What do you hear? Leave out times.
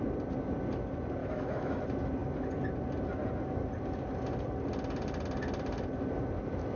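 DSB class MY diesel-electric locomotive, with its GM two-stroke V16 engine, running at a steady drone with a steady whine as it rolls slowly along the line.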